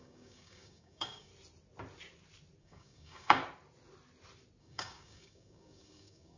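Glass mixing bowl knocking and clinking as semolina dough is kneaded by hand in it: five sharp knocks with a short glassy ring, the loudest about halfway through.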